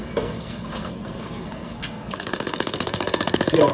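Radial shockwave therapy applicator with a D20-S transmitter head firing into a slab of beef: a rapid, even machine-gun clicking that starts suddenly about two seconds in, at the set 15 pulses a second.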